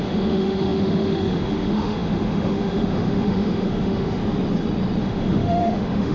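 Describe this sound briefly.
Police cruiser at about 120–130 mph, a steady loud din of engine, tyre and wind noise heard from inside the car.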